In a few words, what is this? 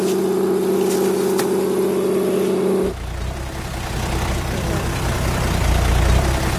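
engine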